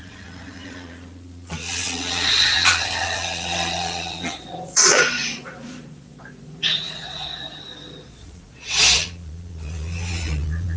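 A woman's quiet, slow breathing while she holds a seated twist, long soft breaths a few seconds each, with one short sharp breath about four and a half seconds in. A faint low hum underneath.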